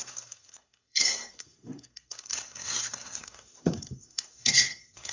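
Small plastic counting bears dropped by the handful into a ceramic mug, clattering against it in several separate bursts, with the crinkle of a plastic zip bag as they are scooped out.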